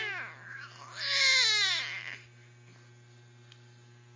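Toddler crying in two wails, each falling in pitch, the second louder, over a steady low hum.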